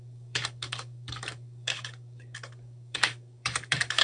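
Computer keyboard keys being typed: irregular clicks in short runs, with a quick cluster of keystrokes near the end, over a steady low hum.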